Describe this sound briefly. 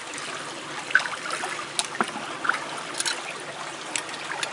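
Shallow stream trickling over stones, with scattered light clicks and knocks of oyster shells being handled in the water.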